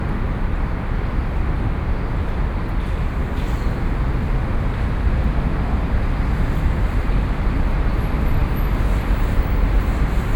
JinBei Park, Taipei City - in the Park
Sitting in the park, Cloudy day, Pigeons Sound, Traffic Sound, Binaural recordings, Zoom H4n+ Soundman OKM II
Zhongshan District, Taipei City, Taiwan